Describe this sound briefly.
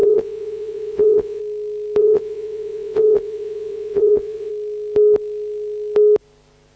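Videotape countdown leader.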